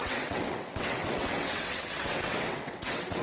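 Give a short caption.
Five consumer fireworks cakes (multi-shot batteries) firing together.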